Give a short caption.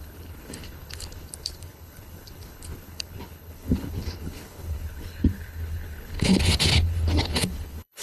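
Motorcycle riding a rough dirt trail, heard from a helmet-mounted camera: a steady low engine rumble under wind noise.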